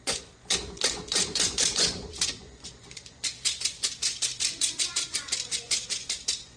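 Metal mesh strainer being tapped and knocked over a steel pot to shake soaked basmati rice out into the boiling water: two runs of quick, sharp taps, about five a second, with a short pause between.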